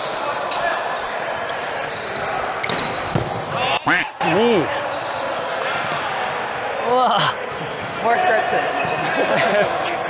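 A volleyball rally: one sharp ball contact about three and a half seconds in, followed by short shouts from players over a steady murmur of voices.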